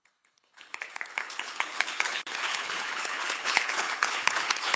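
Audience applauding, which starts about half a second in after a brief silence.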